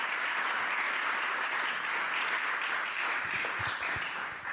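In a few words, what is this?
applause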